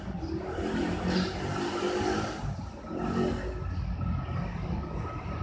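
A motor vehicle's engine running, the sound mostly low in pitch and swelling and easing every second or two.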